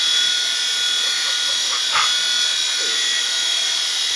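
Small indoor RC toy helicopter's electric motors and rotor running at full throttle: a steady high electric whine. There is a faint tap about two seconds in.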